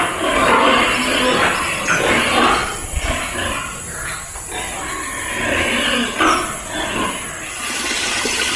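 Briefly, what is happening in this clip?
Pigs calling from their pens.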